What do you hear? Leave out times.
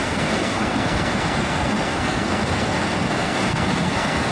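Steady rushing hiss of a steaming hydrothermal vent, with wind buffeting the microphone.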